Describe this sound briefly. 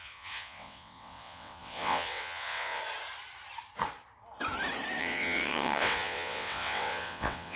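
Electric RC cars' motors whining, revving up and down in rising and falling glides as the cars run and jump, broken into short clips with abrupt cuts between them.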